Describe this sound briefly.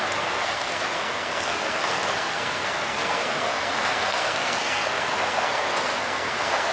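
Fountain water splashing and rushing steadily.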